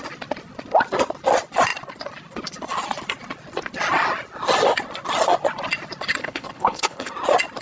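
Close-miked slurping and chewing of spicy Korean noodles: an irregular run of short wet slurps and mouth smacks, several a second.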